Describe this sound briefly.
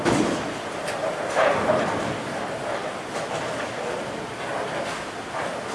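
Bowling alley din: a steady rumble of balls rolling and pinsetter machinery across many lanes.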